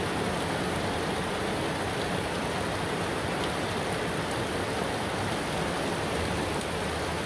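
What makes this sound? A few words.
rain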